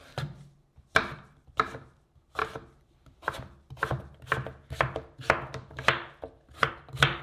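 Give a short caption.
Knife slicing fruit on a plastic cutting board.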